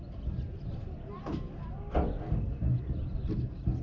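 Outdoor harbour ambience: wind rumbling on the microphone, with faint distant voices. Two sharp knocks come about a second and a half and two seconds in, the second the louder.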